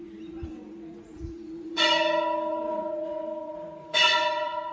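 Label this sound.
temple bell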